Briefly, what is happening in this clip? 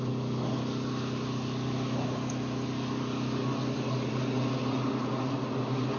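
Detroit Diesel 8V71 two-stroke V8 diesel in an MCI coach, running straight piped with no muffler under highway load, heard from the driver's seat.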